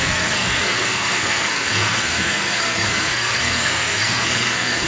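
Deerma DX700 stick vacuum running steadily as its floor head is pushed over a wooden floor: a constant rushing hiss of drawn air with a faint high whine from the motor.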